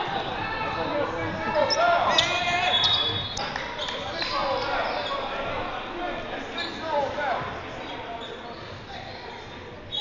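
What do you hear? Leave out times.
A basketball being dribbled on a hardwood court amid indistinct voices of players and coaches, echoing in a large gym, with a few brief high-pitched squeaks.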